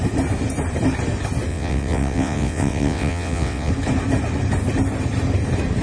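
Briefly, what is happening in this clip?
Passenger express of ICF coaches rolling past at speed, wheels clattering over the rail joints.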